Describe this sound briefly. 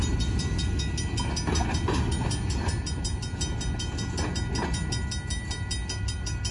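Freight train's covered hopper and tank cars rolling past, a steady low rumble with a few wheel knocks over the rail joints.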